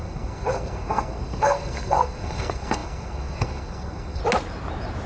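Red plastic swingball paddles hitting a tethered tennis ball: a few sharp, separate pocks, the two clearest about a second and a half apart in the second half, with faint short chirps in between.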